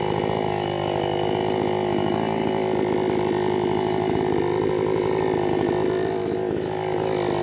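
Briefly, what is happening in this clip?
Two-stroke gasoline chainsaw running at high revs.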